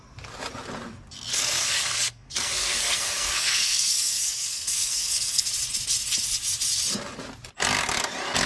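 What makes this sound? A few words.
power tool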